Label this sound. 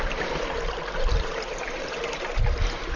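stream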